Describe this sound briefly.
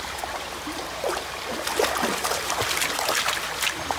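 Dogs splashing and pawing in the shallow, pebbly edge of a river, with water trickling over stones and scattered small splashes and stone clicks throughout.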